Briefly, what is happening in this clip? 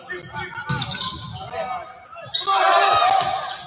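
Volleyball rally in a gym: sharp thuds of the ball being struck and hitting the hardwood.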